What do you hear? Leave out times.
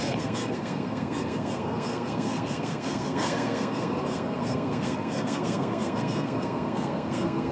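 Small flat paintbrush stroking and dabbing thick paint onto canvas.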